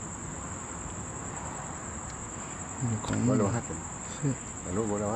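Crickets calling in a steady, unbroken high trill.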